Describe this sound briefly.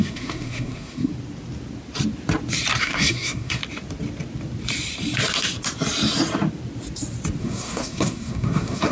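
A sheet of origami paper being folded and creased by hand. Irregular rustling and crinkling strokes come as fingers slide along and press down the folds, with short sharp crackles of the paper now and then.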